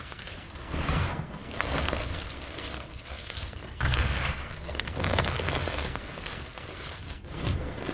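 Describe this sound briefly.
Reformed gym chalk being squeezed and crushed in bare hands, crumbling into powder: soft, irregular crunching in uneven bursts, with a few louder squeezes.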